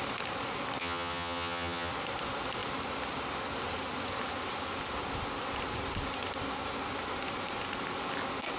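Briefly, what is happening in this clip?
Honeybees buzzing steadily around an opened top bar hive.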